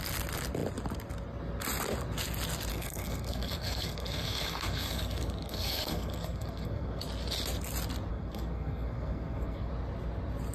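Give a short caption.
Thin plastic wrapping crinkling and tearing, with a few sharp plastic clicks: a plastic spoon wrapper being torn open and a clear plastic lid taken off a takeaway bowl.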